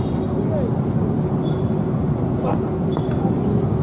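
Open-air cricket ground background of crowd chatter and a steady hum. Near three seconds in come two sharp knocks about half a second apart: a tennis ball bowled and struck by the bat.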